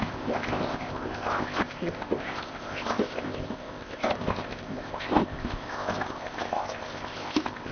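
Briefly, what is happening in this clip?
Kayak paddle strokes splashing and dripping in river water, with wind buffeting the microphone in low thumps now and then.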